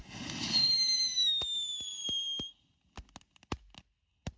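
Two small ground fountain fireworks spraying sparks with a loud hiss and a whistle that slowly falls in pitch, cutting off abruptly after a little under three seconds. Scattered sharp crackles follow.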